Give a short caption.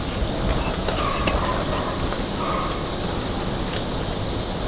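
Forest ambience dominated by a steady, high-pitched insect drone, with a few faint brief calls underneath.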